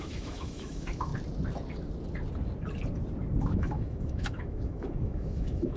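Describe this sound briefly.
Water lapping and splashing against the hull of a small aluminium boat drifting at sea.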